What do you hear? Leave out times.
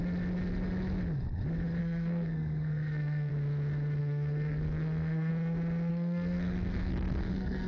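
Two-stroke racing kart engines heard onboard at high revs, with wind rushing over the microphone.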